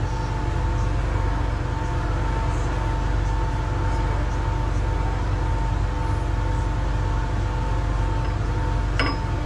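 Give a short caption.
Steady hum of a metal lathe's running drive while a crown wheel is trued in the chuck.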